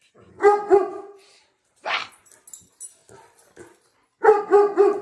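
A dog barking at a robot vacuum cleaner: two barks about a second in, then a quick run of four near the end.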